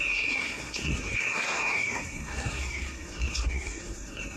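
A bird calling faintly, a run of short whistled notes that each slide downward, about one a second, with soft low thuds of footsteps on the trail.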